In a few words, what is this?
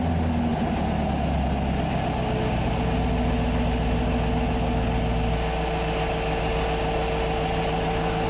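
car engine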